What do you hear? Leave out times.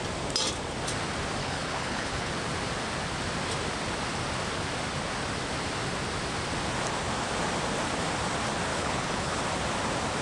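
River rapids in high spring flow.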